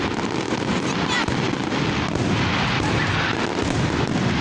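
Aerial fireworks display: a continuous barrage of many shells bursting, with frequent sharp bangs and crackling over a steady rumble.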